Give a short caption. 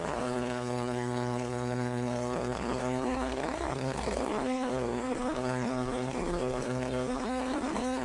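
FPV model aircraft's motor and propeller running in flight, a steady droning tone over loud rushing wind noise.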